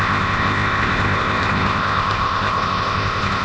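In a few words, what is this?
paramotor engine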